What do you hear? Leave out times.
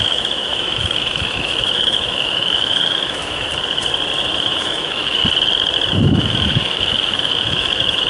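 A dense chorus of frogs calling, a steady high-pitched pulsing trill that never breaks.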